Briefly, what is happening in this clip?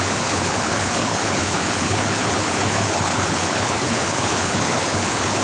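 Water pouring from a concrete outflow into a shallow, muddy stream: a steady rushing splash that holds level throughout.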